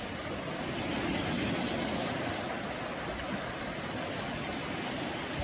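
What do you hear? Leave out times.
Sea surf breaking and washing over black basalt boulders in a rocky cove.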